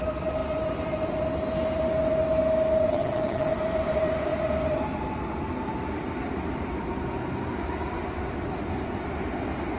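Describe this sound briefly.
Electric trains in an underground station.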